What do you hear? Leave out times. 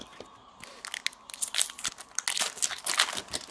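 A few light clicks.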